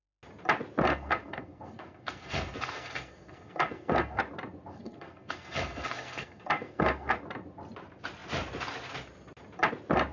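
Handloom at work: a run of sharp clacks and knocks, with a heavier thump about every three seconds.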